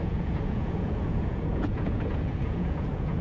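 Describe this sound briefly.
Metre-gauge narrow-gauge train running along the track: a steady rumble of wheels on rail, with occasional clicks from the wheels passing over rail joints.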